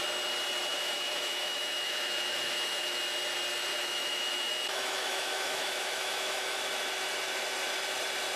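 Benchtop belt sander running steadily while a small deer-antler spout plug is held against the belt and ground down. A high tone in its noise steps down lower about halfway through.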